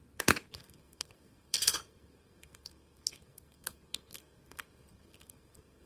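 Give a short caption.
Soft plastic bow-shaped container being handled and squeezed: sharp clicks and crackles.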